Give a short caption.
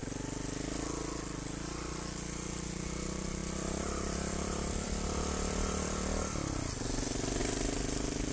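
Trial motorcycle engine running, its pitch rising and falling with the throttle.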